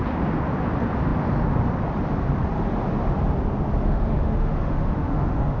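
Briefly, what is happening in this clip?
Road traffic passing, with low wind rumble on the microphone.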